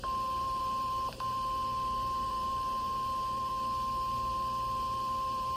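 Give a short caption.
A weather radio's speaker playing the NOAA Weather Radio weekly test signal.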